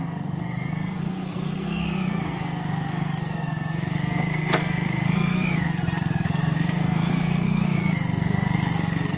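Motorcycle engine running steadily at low speed, with a thin wavering high tone above it and a single sharp click about four and a half seconds in.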